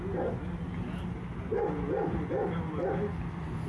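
A dog barking in quick runs of several barks, over a steady low hum.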